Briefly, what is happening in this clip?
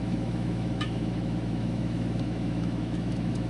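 Kubota U25 mini excavator's diesel engine running steadily at idle, with occasional sharp metal clinks from wrenches on the bolts of a helical pier's coupling.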